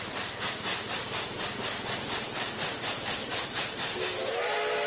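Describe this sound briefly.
Steam locomotive working with rapid, even exhaust chuffs over a steady hiss of steam.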